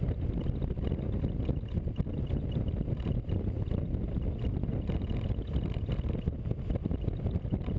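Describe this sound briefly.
Steady low rumble of a vehicle travelling at road speed, mixed with wind buffeting on the onboard microphone.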